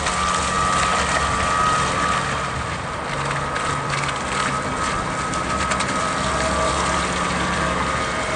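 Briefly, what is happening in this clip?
Electric motor of a vintage Nor-Star model speedboat running at speed across the water, a thin steady whine over the hiss of the water.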